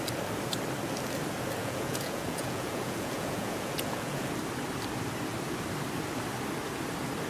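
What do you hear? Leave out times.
Steady rush of a river, with scattered short sharp clicks as cooked crab shell is picked apart and eaten by hand.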